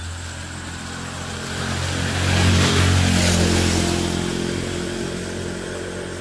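A motor vehicle passing by, its engine and road noise growing louder to a peak about three seconds in and then fading away.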